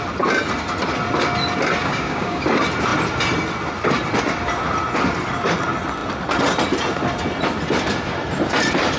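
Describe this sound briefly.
Passenger train wheels rolling slowly over rail joints and switch points, giving a steady rumble with irregular clanks and clicks, and a faint wheel squeal now and then.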